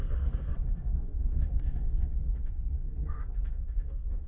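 Tram running along the track, heard from the driver's cab: a steady low rumble with scattered clicks and knocks from the wheels and car body. A hiss cuts off about a second in.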